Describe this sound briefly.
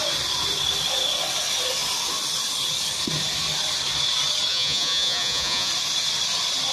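Sawmill log band saw running, a steady high-pitched whine over a hiss.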